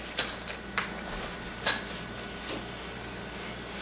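Three light, sharp clicks, about a second apart, over a faint steady hiss.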